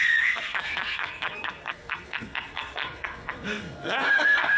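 A man laughing hard in a high voice. It opens on a held squeal, breaks into rapid laughing pulses about six a second, and rises into another squeal about four seconds in.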